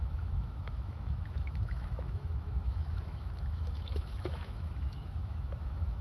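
Wind rumbling on the microphone over open sea water, with faint small splashes and lapping of shallow water.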